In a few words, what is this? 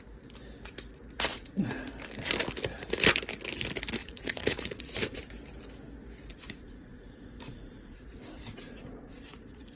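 foil wrapper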